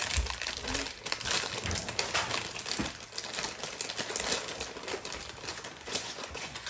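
Thin clear plastic bag of animal crackers crinkling and rustling as a child's hands work at it, a dense run of small crackles.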